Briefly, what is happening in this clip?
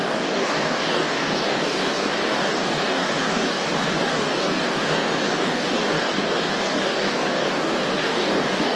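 Mountain stream flowing over a shallow riffle into a pool: a steady, even rush of water.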